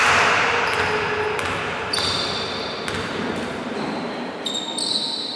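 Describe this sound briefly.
Basketball bouncing on a gym floor, with players' voices, all echoing in a large sports hall.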